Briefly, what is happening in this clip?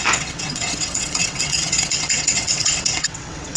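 A spoon knocking and clinking against a glass jug as sauce ingredients are spooned in, with scattered single clicks.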